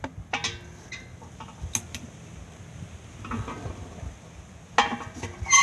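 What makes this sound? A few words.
strap buckle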